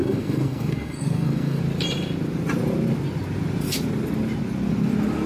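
Street traffic: the steady running of passing motorcycles, motorcycle tricycles and cars. Two short sharp high sounds come about one and a half and three and a half seconds in.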